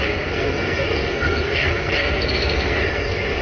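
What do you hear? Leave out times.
Freight train rolling slowly away over station tracks, a steady low rumble of wagons and distant diesel locomotive. Small birds chirp and trill now and then throughout.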